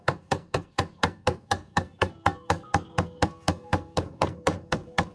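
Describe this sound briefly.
Cleaver chopping raw meat into mince on a thick round wooden chopping block.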